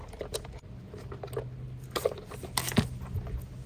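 Wire strippers biting into and pulling the plastic insulation off a thin wire: faint crunches and a few sharp clicks, the loudest about three seconds in.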